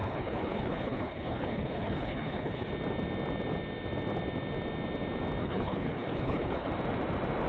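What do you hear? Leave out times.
Electric motor and propeller of a foam HobbyKing Fox model glider whining steadily under power, heard from on board the model, with heavy wind noise on the microphone.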